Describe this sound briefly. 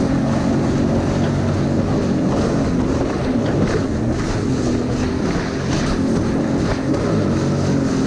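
Sea-Doo jet ski's engine running at speed, its note rising and falling as the throttle changes, with water spray and wind on the microphone.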